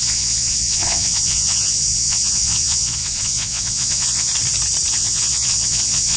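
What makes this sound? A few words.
insects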